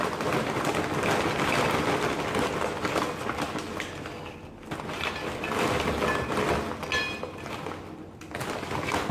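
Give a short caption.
A plastic bag of Frito Scoops corn chips crinkling and rustling as the chips are poured out, with the chips clattering onto a plate, in several bouts.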